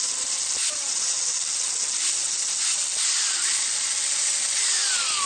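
4.5-inch Porter-Cable angle grinder with a flap disc of about 180 grit grinding a weld bead flush on quarter-inch steel plate: a steady, high, hissing grind. Near the end a tone falls in pitch.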